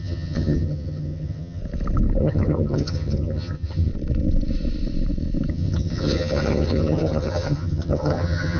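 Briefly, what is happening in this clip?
Underwater noise of a scuba diver swimming through a silted cave sump: a continuous rumble of regulator bubbles and water movement, with many scrapes and knocks of gear and camera against rock.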